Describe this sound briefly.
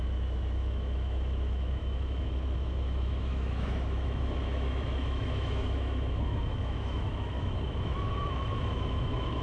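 Honda Activa 125 scooter's single-cylinder engine running while riding, with steady wind and road rumble.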